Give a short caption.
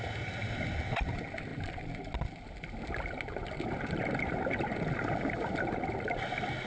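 Muffled underwater sound through a camera housing: a scuba diver's regulator breathing.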